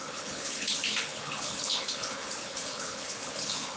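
Shower spray running, with water splashing irregularly off long hair as conditioner is rinsed out.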